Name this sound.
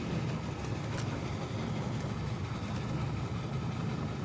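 locomotive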